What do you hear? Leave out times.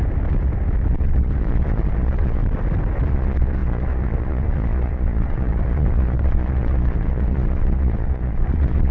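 Strong wind buffeting an outdoor microphone at sea: a loud, unbroken rumbling noise with no separate events.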